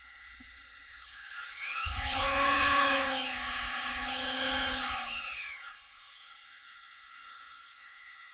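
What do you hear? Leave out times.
Milwaukee M12 cordless rotary tool spinning a sanding drum, its motor whining steadily.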